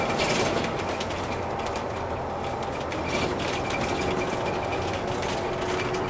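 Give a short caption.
Alexander Dennis Enviro500 double-decker bus underway, heard from inside the upper deck: steady engine and road noise with a whine that rises and falls again and again, and occasional knocks and rattles from the body.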